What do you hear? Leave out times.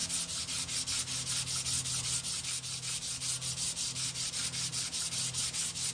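A strip of Scotch-Brite abrasive pulled rapidly back and forth around a Ford 460 crankshaft's rod journal, shoeshine-style.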